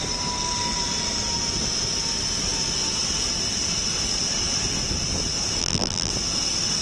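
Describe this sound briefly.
Tornado GR4's RB199 jet engines running on the ground with a steady whine.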